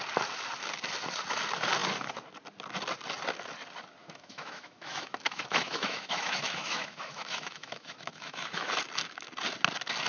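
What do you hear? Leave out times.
A Bernese mountain dog biting and shaking a plastic pet cone collar, the plastic crinkling and crackling in irregular bursts.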